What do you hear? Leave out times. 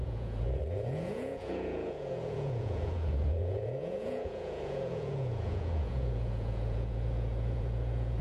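2021 Maserati Ghibli Trofeo's Ferrari-built 3.8-litre twin-turbo V8, heard at its quad exhaust tips, idling and blipped in two sets of quick revs that rise and fall, with steady idle between them.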